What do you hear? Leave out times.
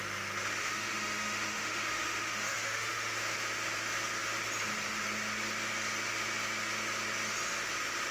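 SYZG ZL930 wheel loader's diesel engine idling steadily, its low hum shifting slightly a few times.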